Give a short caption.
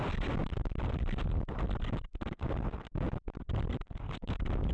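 Loud, steady rushing noise of a two-stage model rocket's black-powder motor burn and the air streaming past it, picked up by a camera riding on the rocket.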